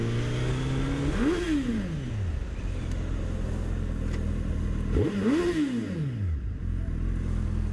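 Suzuki Hayabusa's inline-four engine through an Akrapovic exhaust, running on the road with two quick throttle pulls about four seconds apart; each rev climbs sharply and then falls away as the throttle closes. The pulls take the engine past 4,000 rpm, where this exhaust's note opens up; below that it stays quiet.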